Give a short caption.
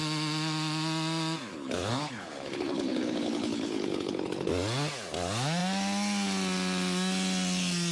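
Stihl chainsaw running at full throttle in three long runs, its pitch sagging slightly under load while cutting through lake ice, with the revs falling away briefly between runs.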